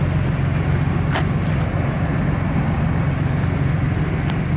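Steady low idling rumble of a 2018 Ford Raptor's twin-turbocharged 3.5-litre V6, with a single sharp click about one and a half seconds in.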